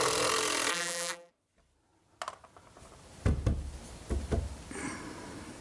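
Cordless drill driving a screw into a 2x4, running steadily and stopping abruptly just over a second in. After a short silent gap, a few sharp knocks on wood.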